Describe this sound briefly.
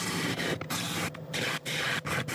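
Bowl gouge cutting a spinning monkey puzzle log on a Record Power wood lathe.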